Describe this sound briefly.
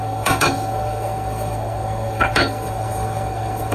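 Metal clinks and knocks of a machine vise being loosened with a wrench and a steel ball screw being lifted out, over a steady machine hum.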